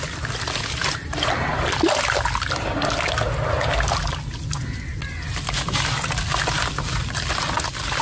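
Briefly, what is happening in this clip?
Soft, dusty lumps of reused pure cement crushed and crumbled in bare hands, grains and pieces falling and splashing into water in a plastic tub. The crumbling and splashing go on without a break.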